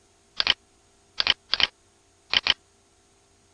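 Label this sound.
computer mouse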